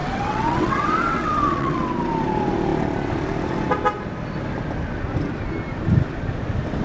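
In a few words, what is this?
siren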